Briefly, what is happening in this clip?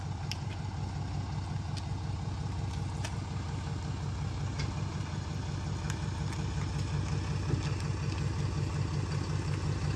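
An engine idling with a steady low throb, growing steadily louder as it comes closer.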